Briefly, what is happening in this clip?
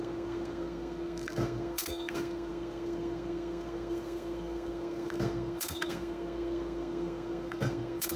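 Candela GentleYAG Nd:YAG laser handpiece firing pulses during hair removal on the chin.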